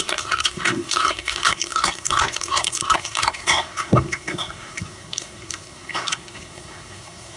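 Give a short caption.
Hamiltonstövare puppy chewing and crunching food.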